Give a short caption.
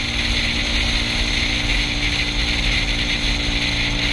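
Yamaha Cygnus scooter's 125 cc single-cylinder four-stroke engine running steadily at cruising speed, with steady wind and road noise over the microphone.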